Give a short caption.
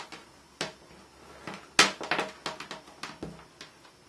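Clicks and knocks of a plastic mains power adapter and its cord being handled on a wooden tabletop: scattered single knocks.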